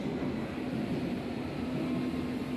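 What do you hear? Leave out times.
Class H01 U-Bahn train standing at an underground platform: a steady rumble with a constant low hum.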